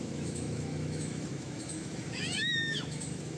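A single short, high-pitched animal call, rising then falling in pitch, about two seconds in, over a steady low background rumble.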